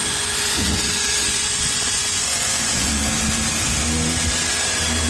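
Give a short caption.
Steady whirring hiss of machinery running in a machine shop, with a few thin constant tones through it.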